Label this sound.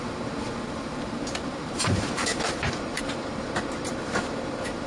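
clicks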